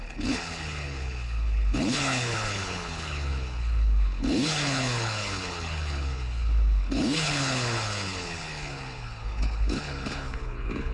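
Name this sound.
dirt bike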